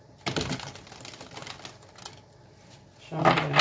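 A deck of tarot cards being shuffled by hand: a quick flurry of card clicks lasting about two seconds, followed by a short lull.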